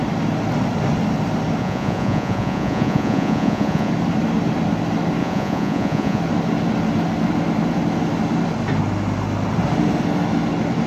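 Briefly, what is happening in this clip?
JCB 3DX backhoe loader's diesel engine running steadily under hydraulic load as the backhoe arm digs and swings, its note shifting a few times as the load changes. A few faint knocks of stone or bucket come through.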